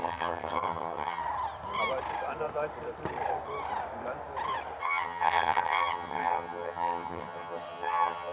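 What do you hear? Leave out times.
A flock of common cranes calling in flight: many overlapping calls at once, in a continuous chorus.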